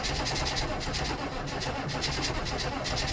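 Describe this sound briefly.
1996 Chevy K1500's 6.5-litre turbo diesel V8 catching on a hard cold start and running with a loud diesel clatter through a straight-piped exhaust. It is slow to start because the glow plugs are bad.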